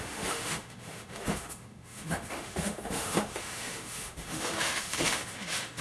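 Corrugated cardboard shipping box being pulled open, its flaps scraping and brown packing paper rustling as hands work inside it: a string of uneven rustles and scrapes.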